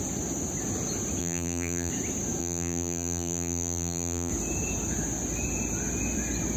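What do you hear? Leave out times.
Forest ambience: a steady, high-pitched insect chorus drones throughout, with scattered short bird calls and chirps over it.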